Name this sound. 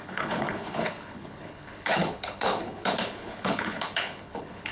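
vacuum cleaner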